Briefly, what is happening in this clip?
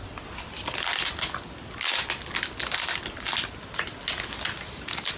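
Foil wrapper of a chocolate almond protein bar crinkling in short, scattered rustles.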